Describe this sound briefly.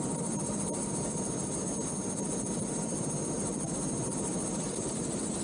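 Airbus H125 helicopter running close by on the ground, its turbine engine and rotor making a loud, steady noise with a thin high whine over it.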